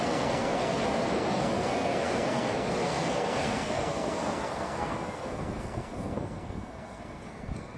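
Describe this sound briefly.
Loud, steady rush of the coaches of an express train passing at high speed, around 130 km/h: wheels on rail and air noise.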